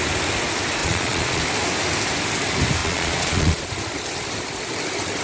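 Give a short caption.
Heavy rain pouring onto a street and pavement.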